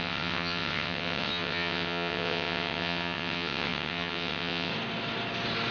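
Steady factory machinery noise: an even rumble and hiss with a few faint steady hums.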